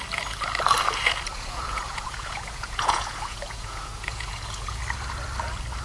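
Shallow river water running steadily under a low rumble, with scattered light ticks and a small splash as a lure is retrieved on a spinning reel and a fish is hooked near the end.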